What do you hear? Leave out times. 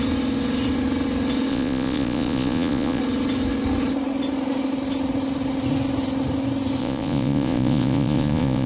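Compressed-air paint spray gun hissing as it sprays paint, over a steady machine hum.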